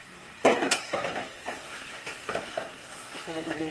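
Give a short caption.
Noodles and scrambled egg sizzling in a hot metal wok while a metal spatula stirs and tosses them, with one sharp tap before the stirring starts.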